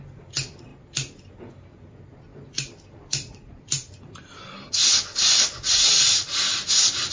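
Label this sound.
lighter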